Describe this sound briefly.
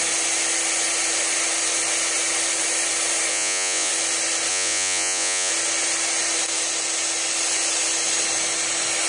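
Small hose-fed rotary polisher running steadily with its pad on a car door handle, polishing out fingernail scratches in the paint: an unbroken steady hum with a strong hiss.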